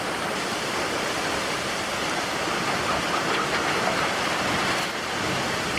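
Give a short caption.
Heavy rain pouring down in a thunderstorm.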